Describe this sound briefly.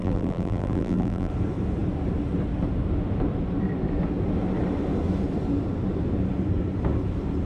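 Heritage railway carriage running along the line, heard from inside: a steady rumble of wheels on rail with repeated clickety-clack clicks over the rail joints.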